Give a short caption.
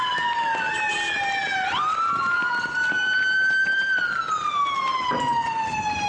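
Police vehicle siren wailing. Each cycle jumps up quickly, holds.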